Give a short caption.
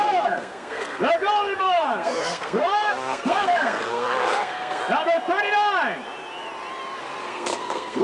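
A stadium PA announcer's voice, drawn-out and echoing, continuing the rider introductions.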